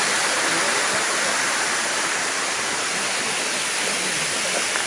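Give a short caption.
Water running down a waterfall of many thin streams over moss-covered rock terraces.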